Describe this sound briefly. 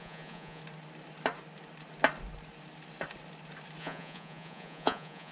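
Rice and chicken sizzling on a hot griddle plate as they are stir-fried with chopsticks into fried rice.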